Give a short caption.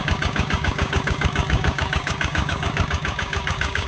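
Kubota ZT140 single-cylinder diesel engine running steadily on a plowing tractor, a rapid even chugging.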